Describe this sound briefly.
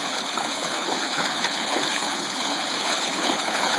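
Heavy hailstorm: a dense, steady hiss of hailstones and rain pelting down, with scattered sharp ticks of individual stones striking.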